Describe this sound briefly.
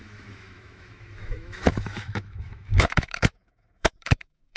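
Road and engine noise from a car, recorded by a dash cam, fading slowly.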